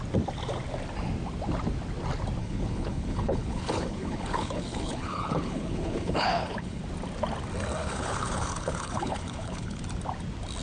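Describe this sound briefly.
Water lapping against a fishing kayak's hull, with a few knocks from gear on the hull.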